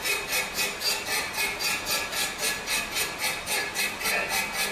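Small all-brass gun-cleaning brush scrubbed rapidly back and forth on a stainless steel hairpin leg, about four faint strokes a second, rubbing brass onto the steel to plate it.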